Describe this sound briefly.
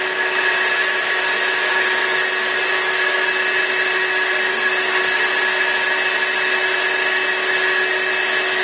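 Vacuum motor of a vacuum-forming table running steadily with a whine, drawing a heated plastic sheet down over a window plug.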